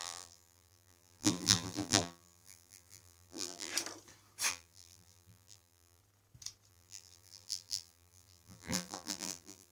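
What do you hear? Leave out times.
Corded electric drill with a 3 mm bit running, boring a hole through a plastic LEGO pneumatic cylinder inlet.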